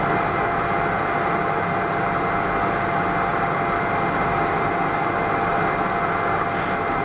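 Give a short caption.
Steady hiss of background noise with a faint steady whine, heard on a Panasonic RR-QR80 voice recorder's playback.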